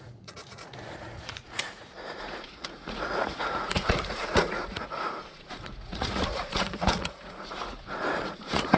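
Mountain bike rolling down a rocky dirt trail: tyres running over rock and dirt, with irregular knocks and rattles from the bike as it drops over the rocks.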